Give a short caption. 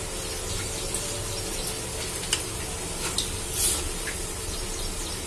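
Pot of curry gravy heating on the stove: a faint steady hiss and low hum with small, irregular ticks and pops as the gravy starts to simmer.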